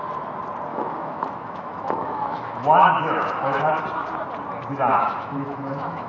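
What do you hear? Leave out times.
Outdoor tennis-court ambience between points, with scattered voices.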